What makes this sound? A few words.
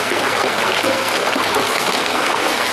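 water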